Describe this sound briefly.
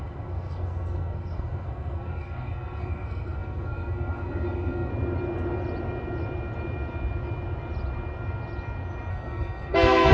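TasRail TR-class diesel locomotive sounding its horn for the level crossing.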